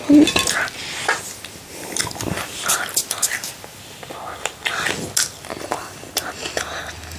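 A person chewing food close to the microphone: quiet, irregular wet clicks and small crunches, with one sharper click about five seconds in.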